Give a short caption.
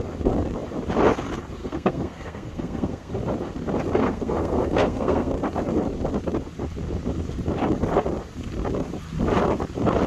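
Wind buffeting the phone's microphone in gusts, a rumbling noise that swells and dips.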